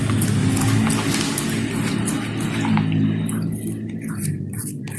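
Toothbrush scrubbing the bristles of a paint brush in a bowl of dirty water: wet squishing and light splashing in quick, irregular strokes, which come more spaced out near the end.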